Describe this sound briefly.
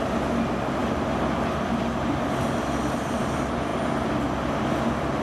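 Diesel High Speed Train units running in the station: a steady engine rumble.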